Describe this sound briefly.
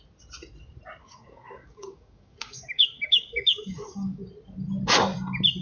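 Small birds chirping in quick runs of short, high notes that come and go.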